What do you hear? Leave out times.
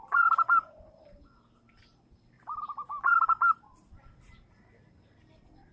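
Female zebra dove (perkutut) calling.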